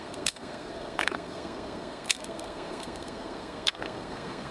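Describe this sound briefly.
Steady rush of a river running over stones.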